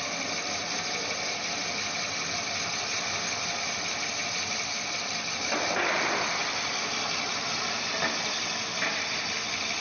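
Fish feed extruder running: a steady hiss with faint whining tones as it pushes out steaming pellets. A short loud burst comes about six seconds in, and two smaller ones follow a few seconds later.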